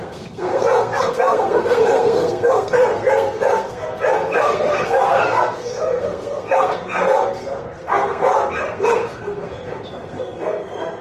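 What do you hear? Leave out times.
Dogs in shelter kennels barking and yipping, the barks coming thick and overlapping.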